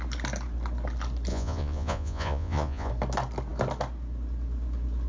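Plastic makeup cases and products clicking and knocking together as a makeup collection is rummaged through, over a steady low hum; the clicks stop about four seconds in.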